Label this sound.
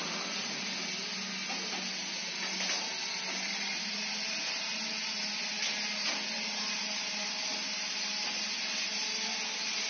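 motor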